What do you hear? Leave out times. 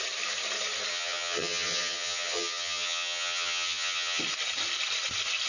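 Chopped tomatoes, green chillies and curry leaves sizzling steadily in hot oil in an aluminium pot, with a few faint pops.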